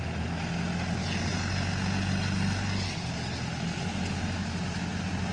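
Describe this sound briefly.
Farmtrac Champion 35 diesel tractor running steadily while it drives a PTO rotary slasher through dry maize stalks.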